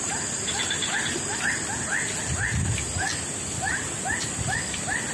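An animal's short chirping call, repeated evenly about twice a second.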